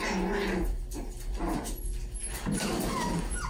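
Puppies play-growling in short rough bursts as they wrestle, with a couple of high yips near the end.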